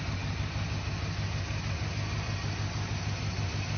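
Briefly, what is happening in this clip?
Custom 1951 Ford F-100 pickup's engine idling steadily through its dual exhaust.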